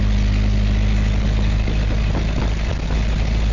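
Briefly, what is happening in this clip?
Engine and road noise heard inside the cabin of a moving passenger vehicle: a steady, loud low drone.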